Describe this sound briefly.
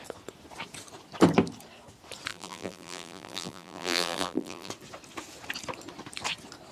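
Close-up eating sounds of people eating rice with their hands: irregular wet lip-smacking and chewing.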